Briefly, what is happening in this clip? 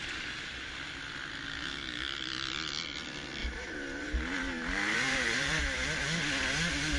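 Suzuki RM250 two-stroke motocross engine revving hard and falling back again and again as the bike is ridden flat out over a rough track, heard over heavy wind rush on the bike-mounted microphone.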